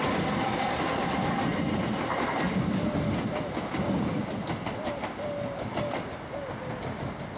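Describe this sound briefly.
Electric multiple unit pulling away along the platform, its traction motors giving a stack of whining tones that climb slowly in pitch as it gathers speed.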